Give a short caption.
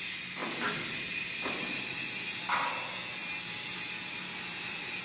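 Overhead crane running as it lifts and carries a long steel beam on slings: a steady mechanical hiss and hum.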